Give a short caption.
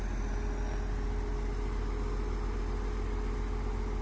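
Heavy diesel engines of a crawler bulldozer and a UD Nissan concrete pump truck running steadily.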